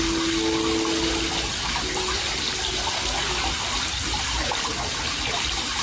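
Water trickling steadily into a garden koi pond.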